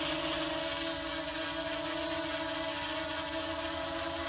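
ZD6 Pro quadcopter drone hovering close by: a steady, even-pitched whine of its brushless motors and spinning propellers.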